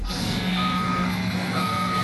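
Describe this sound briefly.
Heavy vehicles' diesel engines running.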